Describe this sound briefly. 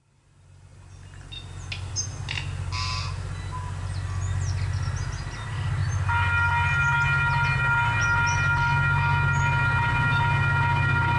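KiwiRail DFT and DXB class diesel-electric locomotives working hard under a maximum-weight train on a steep grade, their low engine rumble building steadily as they approach.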